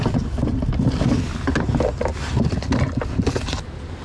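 Scattered knocks and clicks of hands and gear handling a caught fish in a bass boat.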